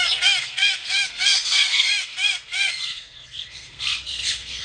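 Parrots in an aviary squawking: a fast run of short, harsh calls at about four a second for some three seconds, each call rising and falling in pitch, then more squawks near the end.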